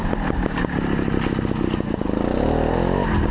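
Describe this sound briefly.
Sherco 290 two-stroke single-cylinder trials motorcycle engine being ridden, revving up and down over and over.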